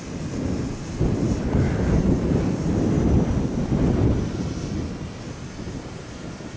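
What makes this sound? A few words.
RC airplane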